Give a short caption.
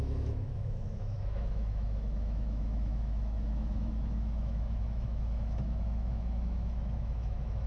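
Mack CH612 dump truck's diesel engine heard from inside the cab, climbing in pitch and dropping back several times as the driver shifts up through the gears of the 10-speed Eaton Fuller transmission.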